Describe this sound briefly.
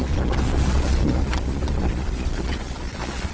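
Wind buffeting an outdoor microphone.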